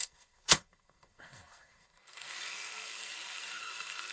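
Two sharp knocks, then about two seconds in a small electric power tool starts up. Its whine rises briefly as it spins up, then it runs steadily.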